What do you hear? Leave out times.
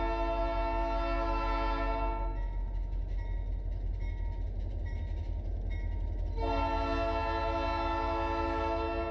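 Diesel freight locomotive's chord horn sounding the grade-crossing signal, two long blasts, a short one and a final long one, over the steady low rumble of the engine as the train approaches. After the last blast the locomotive and loaded freight cars roll past with a broad, steady rolling noise.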